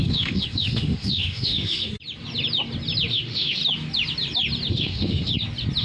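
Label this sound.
chicken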